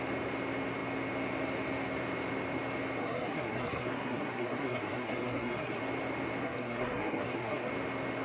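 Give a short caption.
Lucas model 41 boring mill running steadily while boring the pin holes: an even mechanical hum and hiss with several constant whines, one of them high-pitched.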